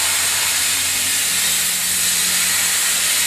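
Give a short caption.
CNC plasma cutting torch arc hissing steadily as it cuts through steel plate.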